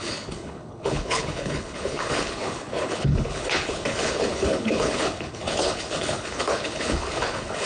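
Hands rummaging inside a fabric tool bag, working an item loose: continuous rustling with a few sharp clicks and a dull thump about three seconds in.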